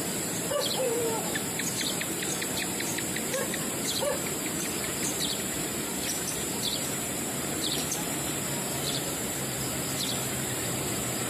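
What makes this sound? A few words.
birds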